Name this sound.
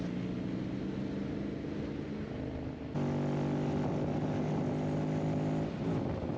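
motorcycle engine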